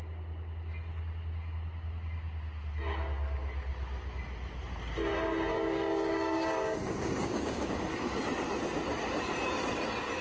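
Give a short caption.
CSX track geometry train's diesel locomotive sounding its multi-note air horn in two pairs of long blasts, with the locomotive's diesel engine running steadily underneath and the rumble of the train on the rails.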